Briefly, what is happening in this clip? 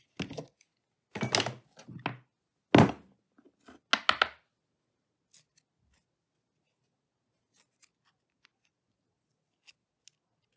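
Metal tools and a small metal part being handled at a steel bench vise: scattered clicks and knocks as a tap is worked and the vise jaws are opened.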